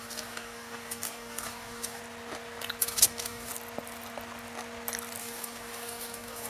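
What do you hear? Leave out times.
Close-miked soft eating sounds: chewing, small wet mouth clicks, and fingers squishing rice mixed with mashed elephant foot yam, with a few sharper clicks. A steady low hum runs underneath.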